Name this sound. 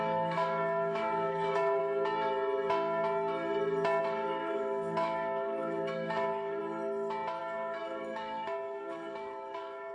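church bell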